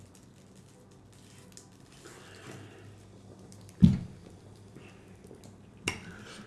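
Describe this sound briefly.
Handling noises at a table.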